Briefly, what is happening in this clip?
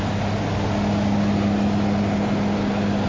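Engine and propeller of an Aeropro Eurofox light aircraft in flight, heard from inside the cabin as a loud, steady drone over rushing air.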